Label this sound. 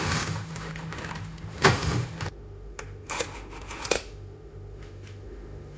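cereal pouring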